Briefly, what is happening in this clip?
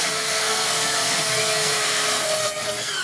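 Handheld electric drill running steadily at full speed, drilling into the galvanized metal furring of a suspended ceiling frame.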